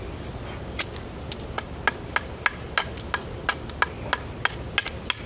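Forged chopping knife striking a wooden bow stave in quick, light chops, about three a second, beginning about half a second in, roughing out the bow's handle.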